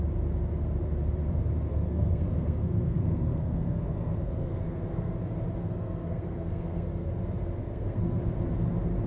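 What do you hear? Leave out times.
Cabin noise of a Maruti Suzuki Baleno being driven: a steady low rumble of engine and road.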